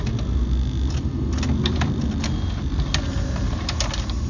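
VCR tape transport running its unload sequence: a steady low motor hum with a scattered series of mechanical clicks from its gears and levers as it unthreads the tape to eject it. The sequence is set off by the uncovered end-of-tape optical sensor seeing light.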